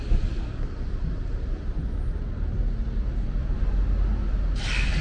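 Road traffic on a busy street: a steady low rumble of vehicles, with a louder rushing noise that comes in suddenly near the end.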